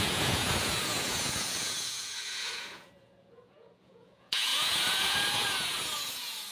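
Electric angle grinder motor running in two bursts. It runs for about three seconds and fades out, then starts again suddenly midway, its whine rising and then sinking as it winds down.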